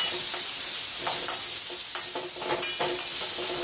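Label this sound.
stirring pan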